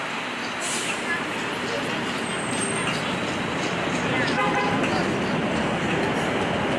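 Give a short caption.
A 1954 Canadian Car-Brill T48A electric trolley bus passing close by on a city street. There is no engine note, only a steady noise of tyres, body and traffic.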